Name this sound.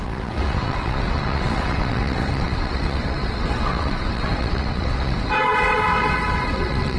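car horn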